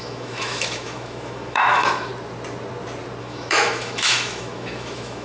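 Kitchen utensils being handled while dough is shaped: one sharp knock of wood or metal about one and a half seconds in, then two short scraping bursts a little later.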